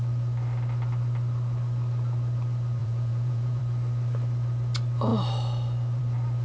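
A steady low hum, with a sharp click about five seconds in, then a woman's falling 'oh' and a breathy exhale after a drink of milk from a mug.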